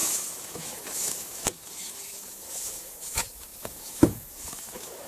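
Tall grass rustling as someone moves through it, with three sharp knocks spread out about a second and a half apart.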